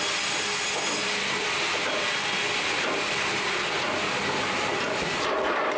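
Fimaksan log unscrambler and chain log conveyor running: steady metallic clanking and rattling of chains and steel frame over a constant motor hum. It gets louder about five and a half seconds in as a log is brought over onto the conveyor.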